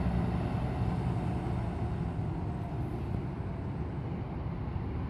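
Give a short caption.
Diesel engine of a Blue Bird Express 4500 coach bus running as it pulls away.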